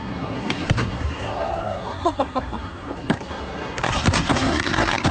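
Fireworks going off: single sharp bangs about half a second in and past the middle, then a quick volley of cracks and another bang near the end, over a steady crackling hiss. People's voices can be heard between the bangs.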